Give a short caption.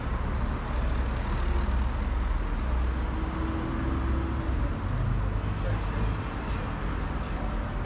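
Busy town-centre street.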